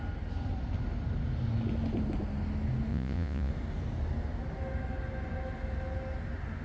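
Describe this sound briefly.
Metrolink passenger train's multi-chime horn sounding long blasts.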